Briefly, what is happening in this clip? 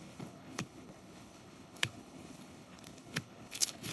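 Bubbly slime squished and worked close to the microphone: an irregular run of crackles, pops and sharp clicks as the air bubbles trapped in it burst.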